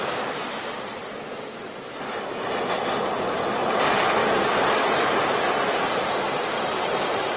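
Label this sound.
ocean waves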